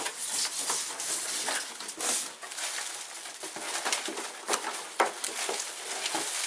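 Plastic packaging rustling and crinkling with scattered light clicks and knocks as bagged accessories are handled.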